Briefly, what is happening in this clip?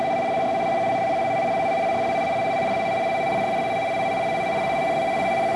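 A loud, steady high-pitched tone with fainter higher tones above it, held unbroken without any change.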